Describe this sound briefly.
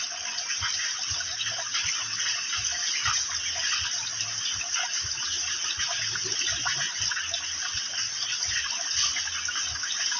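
Water trickling and dripping in thin streams off a mossy rock overhang into a shallow pool: a steady splashing hiss with many small drops landing throughout.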